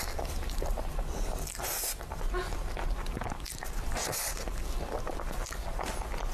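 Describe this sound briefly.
A cream puff with a crusty shell being bitten and chewed close to the microphone: many short crunches and crackles of the crust, with several longer spells of crunching.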